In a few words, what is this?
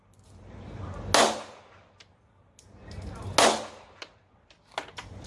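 pistol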